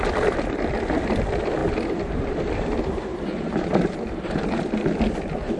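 Mountain bike tyres rolling fast over a loose, rocky gravel track, with a continuous dense rattle and rumble of stones and bike parts.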